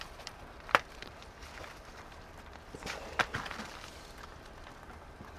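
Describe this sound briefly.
Scattered knocks, clicks and rustles of a plastic bucket and lid being handled as a plant's roots are lowered in and the lid lifted.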